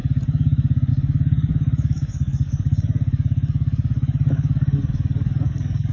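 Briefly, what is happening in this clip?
A nearby engine running steadily at an even speed, a rapid low pulsing with no revving.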